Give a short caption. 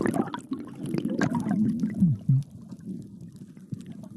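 Water sounds picked up by a camera held underwater while a swimmer moves beside it. The sound is uneven and muffled.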